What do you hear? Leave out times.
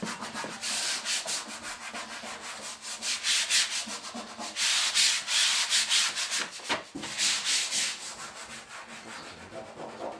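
A glue brush and hands rubbing against a bus wall panel: adhesive being brushed onto the panel and Rexine vinyl cloth smoothed down over it, in rapid scratchy rubbing strokes.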